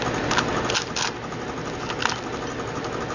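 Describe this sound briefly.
Plastic 5x5 speed cube being turned fast by hand, its layers clicking and clacking in quick irregular runs, over a steady low hum.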